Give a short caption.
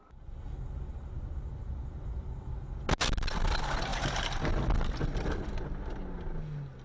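Dashcam car audio from several clips.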